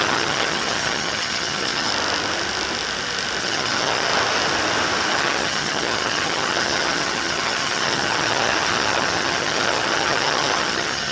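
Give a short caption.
FPV model aircraft's motor and propeller running steadily in flight, heard from the onboard camera with wind rushing past it. The sound swells and eases a few times.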